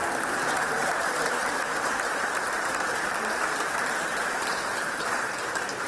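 Audience laughing and applauding, dying down near the end.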